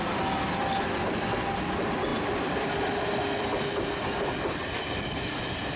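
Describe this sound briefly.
MÁV class 414 electric multiple unit running past, its wheels clacking over rail joints.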